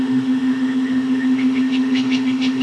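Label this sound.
bird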